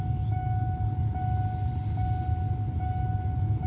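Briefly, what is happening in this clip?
Level-crossing warning bell dinging in a fast steady repeat, over the low steady rumble of a GE diesel-electric locomotive (SRT GEK 4006) hauling a passenger train slowly through the crossing, its rumble growing a little louder as it draws near.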